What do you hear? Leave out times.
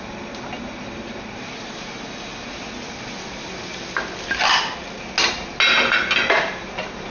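Small metal frying pans knocking and clattering on the iron grates of a commercial gas range, with a plate handled among them.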